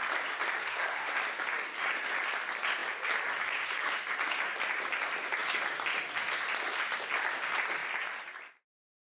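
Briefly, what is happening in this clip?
Concert audience applauding.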